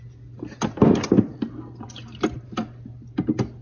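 Water poured from a cup into a single-serve coffee maker's water reservoir, splashing and dripping, loudest about a second in, with a few smaller drips and taps after.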